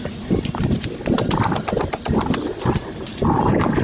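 Hands working at the base of an inflatable tent: scuffs and light knocks, with a quick run of small clicks in the middle, then a louder rustle near the end.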